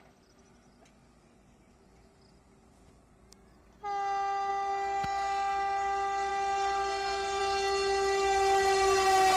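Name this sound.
train horn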